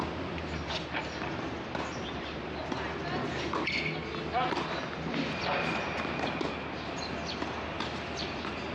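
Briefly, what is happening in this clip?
Tennis balls struck by racquets and bouncing on a hard court during a rally: sharp hits at irregular intervals.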